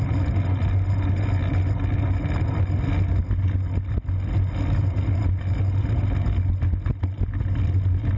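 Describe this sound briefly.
Steady low rumble of wind and road vibration picked up by a bicycle's seat-post-mounted GoPro Hero 2 in its housing while riding through city traffic.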